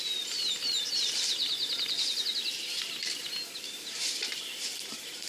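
A songbird singing: a few slurred notes, then a quick trill of about ten short notes a second lasting just over a second. A sharp click sounds about three seconds in.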